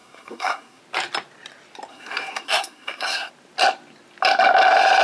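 Mouth sounds of a person eating and drinking: several short smacks in the first few seconds, then one loud, drawn-out throaty sound lasting just over a second about four and a half seconds in.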